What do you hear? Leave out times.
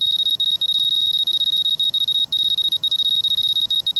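Handheld radiation meter's alarm, one steady high-pitched tone, sounding while it reads about 1.38 μSv/h above the sediment.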